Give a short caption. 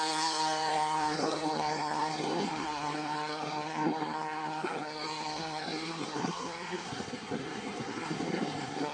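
Custom RC speedboat fitted with a 42 mm propeller, running fast across the water: its motor gives a continuous high whine with many overtones, the pitch shifting several times.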